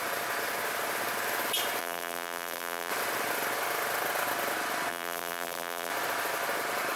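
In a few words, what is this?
motorcycle engine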